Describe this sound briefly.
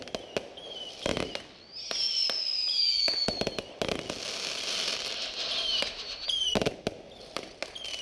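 Aerial fireworks going off continuously: a steady run of bangs, pops and crackles.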